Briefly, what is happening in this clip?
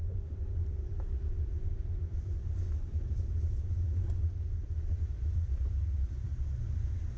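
Steady low rumble of an off-road vehicle's engine and tyres as it crawls slowly up a rough dirt and gravel track.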